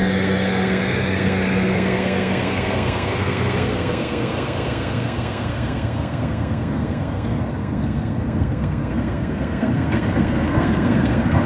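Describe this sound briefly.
Freight train led by a Class 08 diesel shunter rolling slowly past.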